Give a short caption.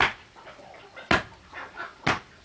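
Wooden hand tamper rammed down onto loose, stony soil to compact it.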